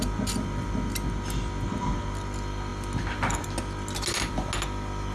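Light clicks and taps of a tablet and its loose display panel being handled, with a sharp cluster of clicks about four seconds in and one more just after, over a steady electrical hum.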